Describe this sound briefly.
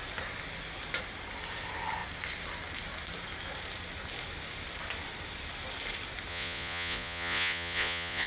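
Bacon and scrambled eggs sizzling in a small frying pan over an alcohol burner. A utensil scrapes and taps against the pan again and again as the food is stirred.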